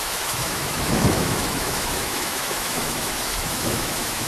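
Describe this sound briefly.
Steady rain with low rolls of thunder.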